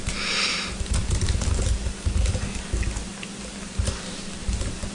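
Laptop keyboard being typed on: irregular key clicks with dull thuds, and a short hiss about half a second in.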